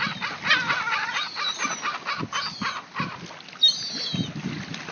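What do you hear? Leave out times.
Gulls calling.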